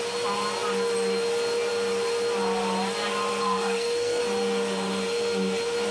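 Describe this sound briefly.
Bissell Helix upright vacuum cleaner running steadily as it is pushed over carpet, its motor giving a constant, even hum.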